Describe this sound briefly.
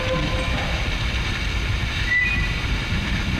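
1921 Peter Witt streetcar approaching along the track.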